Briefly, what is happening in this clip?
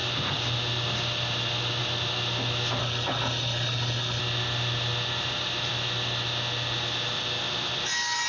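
Craftsman table saw running, its blade ripping lengthwise through a sheet of 3/4-inch red oak faced plywood.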